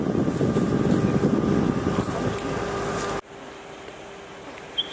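A vehicle engine running steadily under a rush of wind noise on the microphone. About three and a half seconds in, the sound drops much quieter, leaving the engine's steady hum, with a few small clicks near the end.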